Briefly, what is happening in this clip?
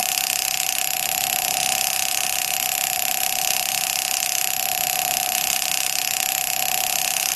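Power engraving handpiece buzzing with a steady high-pitched tone that starts and stops as the graver cuts fine lines into the coin, over a constant hiss.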